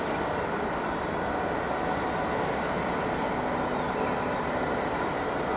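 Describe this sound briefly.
Ro-ro passenger ferry Girolata's engines and machinery running as the ship passes close by.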